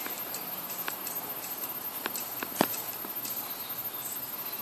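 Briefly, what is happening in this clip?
A few sharp clicks and taps over a faint steady hiss.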